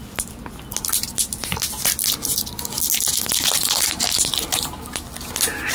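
Clear plastic wrap being pulled and peeled off a smartwatch by hand: a run of crackles and sharp clicks, thickest a little past halfway.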